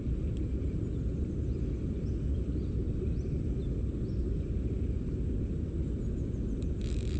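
Steady low rumble of flowing stream water on the camera's microphone, with a brief hiss about seven seconds in.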